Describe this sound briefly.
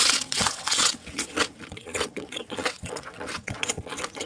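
Close-miked chewing and crunching of crisp food.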